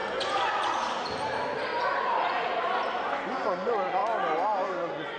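A basketball being dribbled on a gym floor, its bounces ringing in the large hall, under the voices of players and spectators calling out throughout.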